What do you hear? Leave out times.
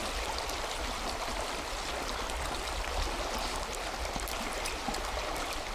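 Shallow stream rushing over rocks: a steady wash of flowing water.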